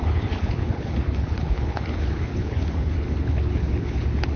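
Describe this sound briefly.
Wind buffeting the microphone as a low, fluctuating rumble, with a few faint scattered clicks.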